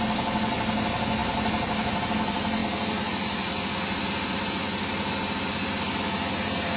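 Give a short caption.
BEKO WRE6512XWWE front-loading washing machine on a high-speed spin at 1000 rpm: a steady loud rush of the drum with a high motor whine. The spin is the one where this machine vibrates heavily despite replaced shock absorbers, drum and feet.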